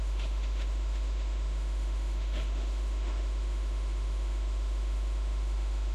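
Steady low electrical mains hum, with a few faint brief noises over it.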